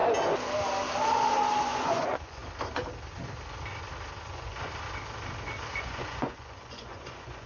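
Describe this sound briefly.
Steam locomotive venting steam as a steady hissing rush.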